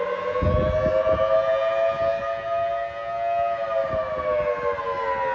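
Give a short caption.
Federal Signal Thunderbolt 1000T outdoor warning siren sounding its monthly test in a wail.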